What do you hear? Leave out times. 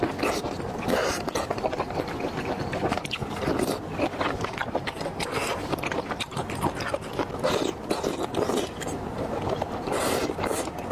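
Close-miked wet eating sounds: sauce squelching between the fingers as pieces of seafood are pulled apart, with chewing and sucking, a constant run of small clicks and smacks.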